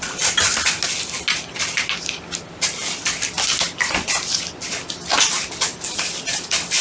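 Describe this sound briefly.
Kittens at play: a faint, rapid, irregular run of small scratches and taps from their claws and paws.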